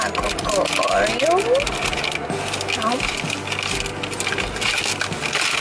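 Scattered crackly clicks and rustling from hot cocoa Oreo cookies being handled and bitten, densest about a second in and again near the end. Brief wordless voice sounds come about a second in.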